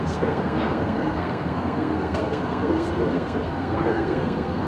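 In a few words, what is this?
siren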